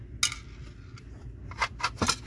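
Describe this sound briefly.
Light clicks and taps of a plastic display base and a diecast model truck being handled.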